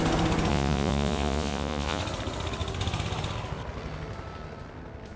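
Coleman CT200U-EX mini bike's 196cc single-cylinder engine running hard under throttle, gradually fading away.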